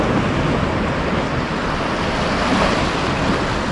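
Small sea waves breaking and washing up a sandy shore in a steady hiss, with wind rumbling on the microphone.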